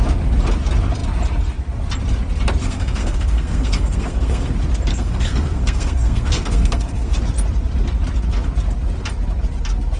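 Inside the cab of a vintage International Scout jolting along a rough dirt trail: a low engine and drivetrain rumble under constant, irregular rattling and clanking of the body and loose gear.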